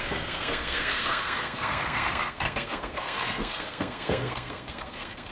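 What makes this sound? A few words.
pencil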